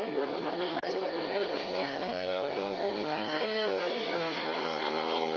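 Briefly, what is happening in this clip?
Speedway motorcycle's single-cylinder methanol engine running hard as the bike is ridden around the dirt track. The pitch keeps rising and falling with the throttle through the straights and bends.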